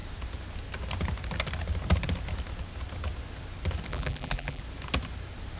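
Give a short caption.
Computer keyboard being typed on: irregular runs of quick keystroke clicks with short pauses between them, over a low steady hum.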